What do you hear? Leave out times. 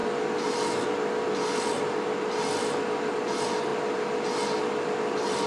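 Large lathe turning a locomotive wheelset: a steady machine whine with the hiss of metal being cut.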